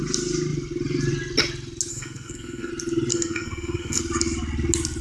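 Small dirt bike engine running steadily as it is ridden at low speed. Two sharp clicks stand out, about one and a half seconds in and near the end.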